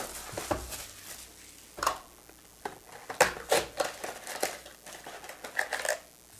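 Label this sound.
card pack wrapper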